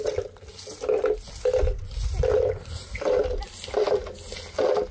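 Hand broom sweeping bare dirt and gravel ground: about eight swishing strokes in a steady rhythm, one every three-quarters of a second or so.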